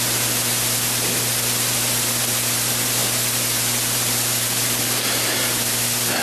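Steady hiss with a low electrical hum underneath: the recording's noise floor while no one speaks.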